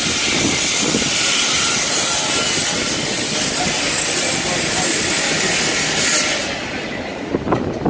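A loud, steady hiss from construction equipment on a building site starts suddenly and cuts off about six and a half seconds in, over a low rumble of site noise.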